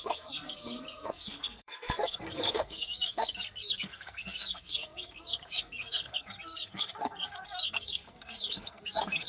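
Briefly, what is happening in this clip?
A flock of chicks peeping continuously, many quick, high, falling cheeps overlapping, with hens clucking lower underneath and occasional clicks.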